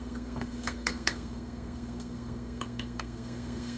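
A steady low hum with two quick runs of three sharp clicks, one about a second in and one near three seconds in.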